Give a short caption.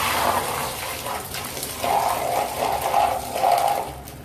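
Water gushing and splashing onto a wire cage trap on concrete.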